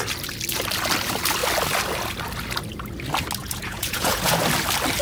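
Small bare feet sloshing and splashing in shallow water in an inflatable paddling pool, as irregular small splashes and patters.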